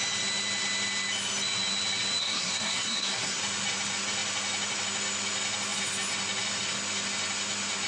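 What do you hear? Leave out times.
Reactor cooling fan running with a steady whir and low hum. Faint high whistling tones come and go over it.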